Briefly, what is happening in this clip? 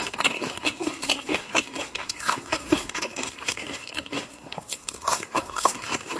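Close-miked eating sounds.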